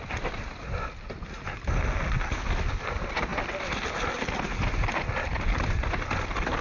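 Mountain bike riding fast down a loose, rocky dirt trail: tyres crunching and skittering over gravel and stones, with the bike rattling. It gets louder and rougher about one and a half seconds in.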